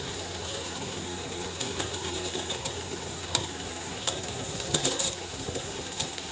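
Sonalika DI-740 tractor's diesel engine running steadily, with a few sharp clicks about five seconds in.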